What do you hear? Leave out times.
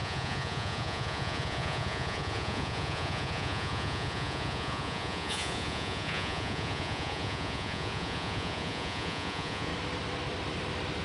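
Indian Railways hood-type diesel locomotive passing slowly at close range.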